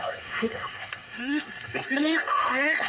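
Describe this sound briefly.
Shallow seawater splashing around a toddler's kicking legs, with adults and a small child talking and calling over it.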